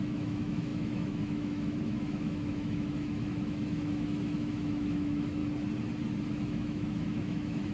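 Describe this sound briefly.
Combine harvester running, heard from inside its cab.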